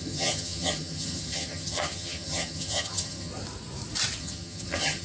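Scattered light taps and knocks, the sharpest about two seconds in, like a knife and utensils being handled during food preparation.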